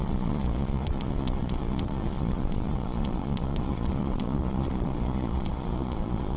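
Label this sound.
car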